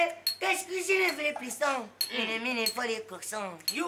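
A man talking excitedly, his voice rising and gliding in pitch. Sharp metallic clinks, each with a short high ring, keep coming every half second or so.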